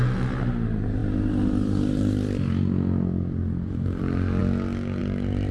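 Road traffic: a motor vehicle's engine running close by, with a steady note that shifts about two and a half seconds in.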